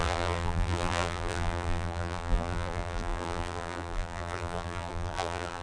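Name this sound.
water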